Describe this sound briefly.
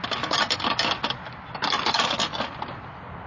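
Bicycle rolling with a steady hiss.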